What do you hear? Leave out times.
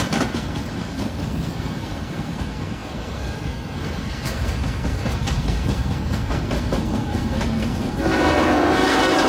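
Double-stack intermodal freight train rolling past close by: a steady rumble of wheels on rail, with a few sharp clicks and squeaks.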